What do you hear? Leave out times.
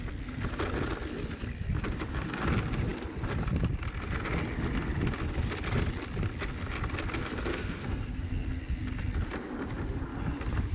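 Mountain bike riding fast down a dirt trail: wind buffets the camera microphone in a steady low rumble, while the tyres roll over the dirt and the bike rattles and knocks over bumps.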